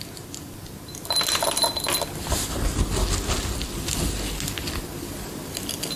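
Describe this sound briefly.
Small glass items being handled on a table.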